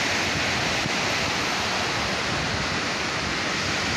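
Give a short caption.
Sea surf breaking and washing onto a sandy beach, a steady rushing noise, with wind buffeting the microphone.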